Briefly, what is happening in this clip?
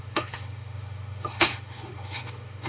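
Wooden spatula scraping and tapping in a ceramic-coated frying pan, stirring cashews through sticky caramelized sugar and butter: irregular scrapes and clicks.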